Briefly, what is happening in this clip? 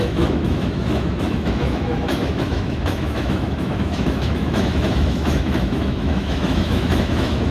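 Freight train's container flat wagons rolling past with a steady, loud rumble and clatter of wheels on the rails, with a few brief high squeals.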